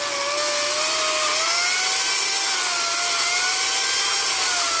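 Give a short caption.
Greenworks 18-inch 14.5-amp electric chainsaw cutting wood in three long runs. Its motor whine sags in pitch as the chain bites and climbs again as it frees, with short pauses between runs.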